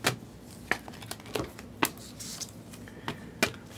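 Glossy Panini Prizm trading cards being flipped through by hand, each card slid off the stack with a faint, sharp click, about seven times at an uneven pace.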